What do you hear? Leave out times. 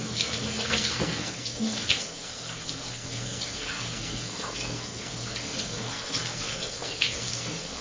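A person showering: the shower spray runs steadily, hissing and splattering as the water breaks on the body and the shower floor.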